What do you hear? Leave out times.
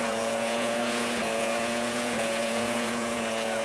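A car engine held at high revs while the rear tyres spin and skid through continuous donuts.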